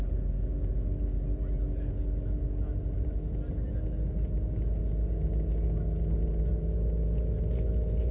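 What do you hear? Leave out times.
Car engine and road rumble heard from inside the cabin.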